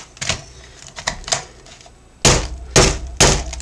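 Plastic craft circle punch pushed down hard by hand: a few light clicks, then three loud thunks about half a second apart. The punch is struggling to cut through an index card stiffened with washi tape, and the crafter says it is dull.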